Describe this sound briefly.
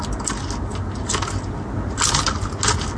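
Irregular scratching and clicking as a Japanese rhinoceros beetle and a Forster's stag beetle grapple, their legs, horn and mandibles scraping on cork bark and a plastic jelly cup, with a few sharper knocks. A low steady hum runs underneath.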